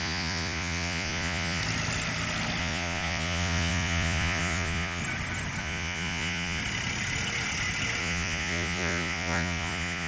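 Steady road-traffic noise: cars driving past and idling, with a low engine rumble and a murmur of voices in the background.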